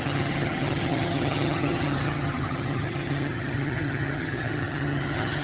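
PIA ATR turboprop airliner's engines running as it taxis to the terminal after landing: a steady low drone, with a brief rise in hiss near the end.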